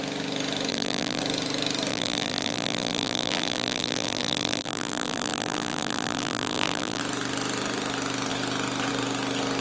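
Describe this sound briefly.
An engine running steadily at constant speed: a low, even drone that does not change pitch.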